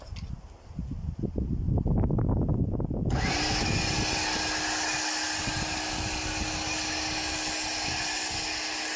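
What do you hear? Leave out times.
Pressure washer running while a snow foam lance sprays foam onto a car.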